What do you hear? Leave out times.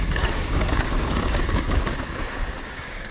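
Mountain bike descending a dirt trail: steady rush of tyres on dirt and wind, with frequent knocks and rattles from the bike over bumps.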